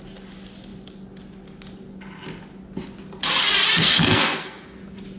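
Ridgid cordless drill driving a screw into the OSB sofa frame: one burst of the motor, about a second long, starting abruptly about three seconds in and winding down, with a few faint handling clicks before it.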